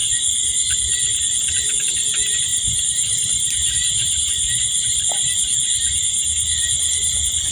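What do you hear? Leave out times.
Night chorus of crickets and other insects: steady, high-pitched trilling in several pitch bands, with a few faint clicks.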